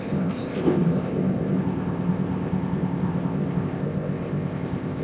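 Steady low background hum with a constant low tone, and a brief faint tap about half a second in and again near the end.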